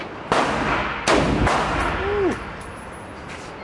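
Two rifle shots in an indoor shooting range, about a second apart, each a sharp crack followed by an echoing boom off the range walls.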